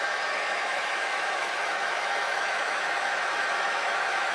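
Handheld hair dryer blowing steadily, drying a freshly sponged coat of leather dye on a steering wheel.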